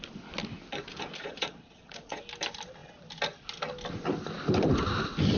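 Spinning fishing reel being worked by hand, giving irregular mechanical clicks and ticks, with a louder knock and rustle near the end.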